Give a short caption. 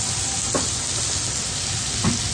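Noodles, squid and cabbage sizzling on a hot teppanyaki griddle, with metal spatulas tapping and scraping against the plate.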